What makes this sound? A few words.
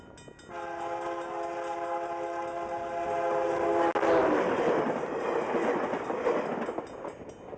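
train horn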